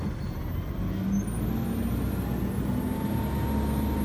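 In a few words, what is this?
garbage truck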